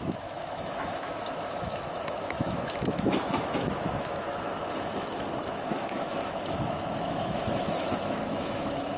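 Two Vossloh diesel locomotives hauling a freight train, approaching: a steady engine hum under a hiss, growing slightly louder near the end, with a few faint clicks.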